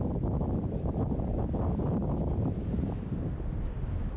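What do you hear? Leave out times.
Wind buffeting the microphone over waves washing against shoreline rocks.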